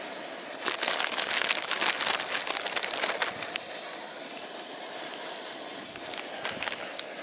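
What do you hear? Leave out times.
Steady hiss of a gas camp stove under a pan of boiling ramen broth.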